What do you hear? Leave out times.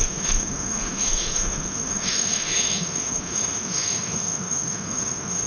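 Insects chirring in one steady, high-pitched, unbroken drone.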